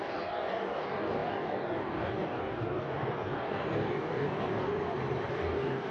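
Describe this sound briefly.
Jet aircraft of an aerobatic formation flying past.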